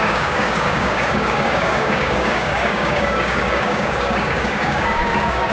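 Rugby league stadium crowd ambience just after a try is scored: a low, steady murmur of the crowd with light applause.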